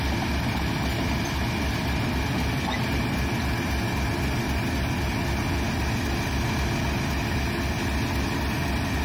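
Class 37 diesel locomotive's English Electric V12 engine idling with a steady, regular low throb as the locomotive buffers up to the coaches, with a single short knock about two and a half seconds in.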